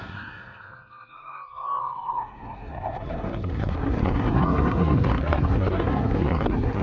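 A police siren wailing once, falling steadily in pitch over about three seconds. From about two and a half seconds in, wind noise on the microphone and road rush build up and hold steady.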